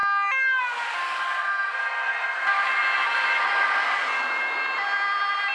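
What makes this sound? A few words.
siren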